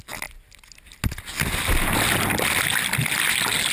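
Cliff jump into a creek heard through a waterproof camera housing: a sudden splash of water entry about a second in, then loud, muffled underwater rushing and bubbling.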